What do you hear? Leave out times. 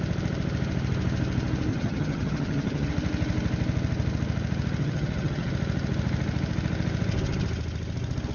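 Tecumseh single-cylinder engine on a Craftsman wood chipper running steadily after a carburettor cleaning, its speed hunting a little at low throttle.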